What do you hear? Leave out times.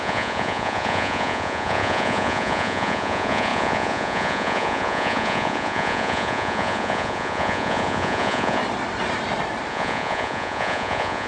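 Indian Railways passenger coaches rolling past at speed with a steady rumble and hiss from the rails.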